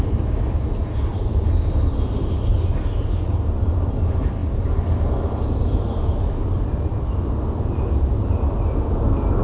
Solnechnaya Ulitsa, Novoaleksandrovo, Moskovskaya oblast, Russia - Birds and planes near Klyazma river
Recorded at Health complex Klyazma during days of the iУчитель contest.
28 April, 06:20